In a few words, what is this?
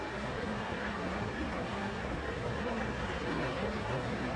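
freight train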